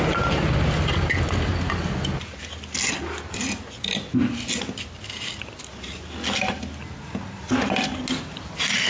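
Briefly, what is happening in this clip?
Metal parts of a rusty electric motor being handled during disassembly.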